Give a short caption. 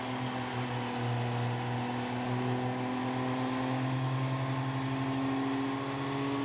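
Diesel pickup truck engine run flat out on a chassis dyno.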